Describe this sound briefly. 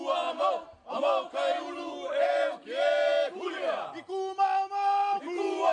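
A small group of voices, men and a woman, chanting together in Hawaiian in short phrases with brief breaks.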